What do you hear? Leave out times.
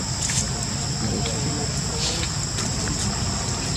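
Steady high-pitched insect drone.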